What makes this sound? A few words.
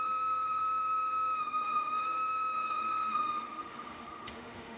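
steam locomotive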